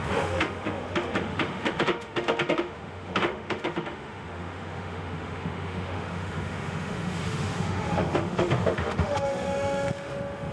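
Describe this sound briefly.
Komatsu hydraulic excavator working a ditch: the diesel engine runs steadily under load with a high hydraulic whine that shifts in pitch as the boom and bucket move.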